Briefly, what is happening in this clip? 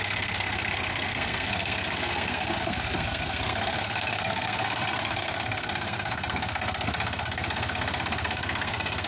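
John Deere tractor's diesel engine running steadily as it powers a rear-mounted hydraulic loader scooping and lifting sand.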